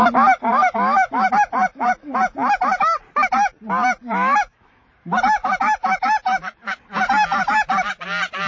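Rapid, overlapping goose honks and clucks, several a second, with a brief break about halfway through.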